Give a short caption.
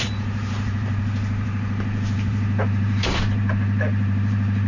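An ambulance idles with a steady low hum while a gurney is rolled and loaded into the back, rattling and clanking.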